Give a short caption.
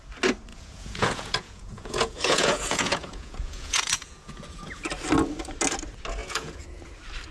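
Ginkaku aluminium fishing platform being pulled from a gear bag and its metal legs unfolded: a string of sharp clicks, clinks and rattles, several ringing briefly, amid rustling of the bag.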